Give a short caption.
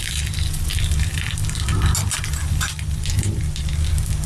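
Flipped egg-and-flour crepe sizzling on a hot oiled griddle: a steady hiss with many scattered little crackles, over a low steady hum.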